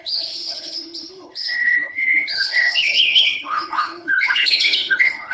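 White-rumped shama singing: harsh, buzzy chatter notes and a drawn-out whistle, then a fast run of short rising sweeps in the second half, the loudest part.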